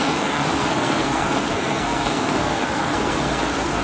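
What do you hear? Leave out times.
Large steel karahi of chicken curry boiling hard over a burner: a steady bubbling hiss.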